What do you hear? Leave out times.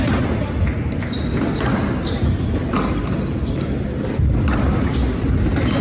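A squash rally.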